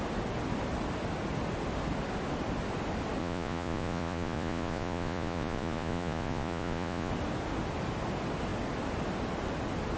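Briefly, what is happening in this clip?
Steady rushing water, an even hiss and rumble like a waterfall that does not change.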